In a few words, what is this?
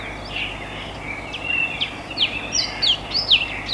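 birds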